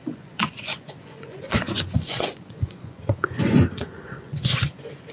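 A stylus faintly tapping and scratching on a tablet screen while writing, in scattered short clicks with the sharpest tap about one and a half seconds in.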